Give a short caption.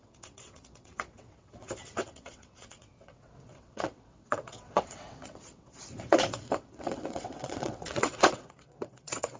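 Kids' kick scooter on brick block paving: its small plastic wheels rattle as it rolls, with many sharp clacks of the deck and wheels hitting the ground as hops and spins land. Several stretches of rolling rattle come and go.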